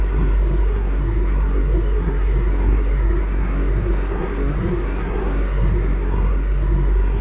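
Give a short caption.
Steady drone of a truck's engine and road noise heard inside the cab while cruising on a highway.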